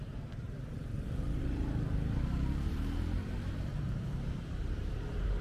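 Road traffic passing close by: a steady low rumble, with a vehicle engine growing louder about a second in, its pitch shifting as it goes past, and a heavier low rumble swelling near the end.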